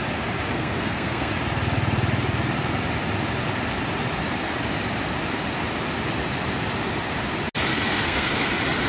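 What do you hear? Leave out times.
Steady rush of muddy floodwater pouring through a dam's open spillway gates and churning below.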